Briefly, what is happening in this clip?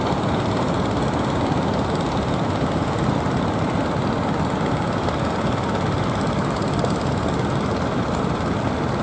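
Steady drone of outrigger fishing boats' engines running out to sea, under a constant rush of wind and surf.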